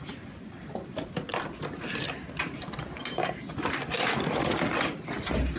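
Clatter of wooden clay tools as a hand rummages through a plastic tub, loudest about three and a half seconds in, among scattered small knocks and taps. A low thump near the end.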